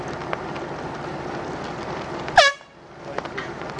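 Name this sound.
air horn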